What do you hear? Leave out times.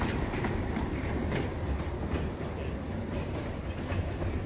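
Narrow-gauge steam train, hauled by a Decauville 0-4-0 locomotive, running on the line.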